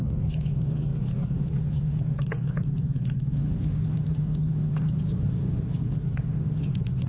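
Sugar glider eating a female silkworm moth held in its paws: small, irregular wet clicks and crackles of chewing and licking, over a steady low hum.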